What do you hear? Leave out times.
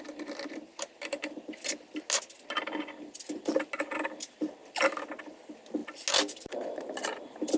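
Irregular metallic clinks and taps of a spanner and a steel bearing separator and puller being fitted and tightened around a crankcase bearing held in a vise, with a few sharper knocks among them.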